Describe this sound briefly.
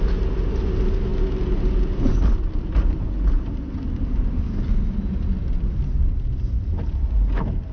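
Car driving on a wet road, heard from inside the cabin: a low engine rumble and tyre hiss.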